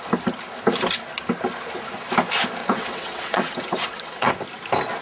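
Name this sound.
fish splashing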